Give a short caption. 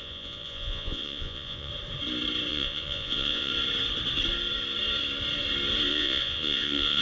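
Husqvarna motocross bike's engine under riding load, revving up through the gears and easing off several times as the throttle is opened and shut.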